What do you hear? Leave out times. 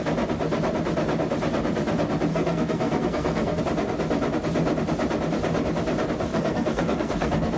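ÖBB class 298 narrow-gauge steam locomotive working a train, heard from a riding carriage: fast, even exhaust chuffing mixed with wheels clattering on the rails.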